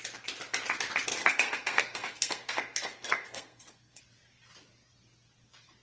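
Small audience clapping after a poem, dying away after about three and a half seconds with a few last claps.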